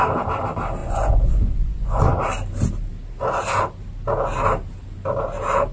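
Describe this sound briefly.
Black marker drawing outlines on a sketchbook page: a faint run of short, irregular strokes of the tip rubbing across the paper, with brief pauses between them and a few longer strokes.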